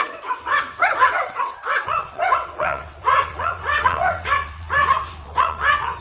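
A dog barking repeatedly in a rapid run of short barks, about three a second, without a break.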